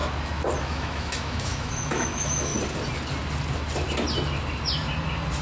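A handful of short sharp clicks and knocks as a gloved hand works at a tight sheet-metal service cover on an air-conditioner condenser, over a steady low hum.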